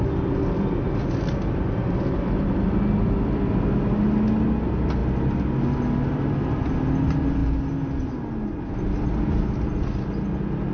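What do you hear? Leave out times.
Scania K360IB bus's DC13 inline-six diesel pulling under load.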